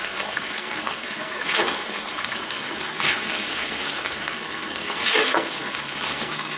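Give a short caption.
Garden fork working a heap of dry cut grass and roots: dry rustling and scraping, with about four louder swishes as forkfuls of roots are thrown aside, and scattered small clicks of the tines.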